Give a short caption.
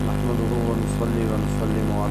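A steady, loud, low droning hum, even and unbroken.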